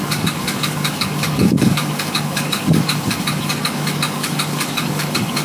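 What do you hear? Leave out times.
Steady electric hum and buzz of an aquarium pump running, broken by a few short, soft low thumps.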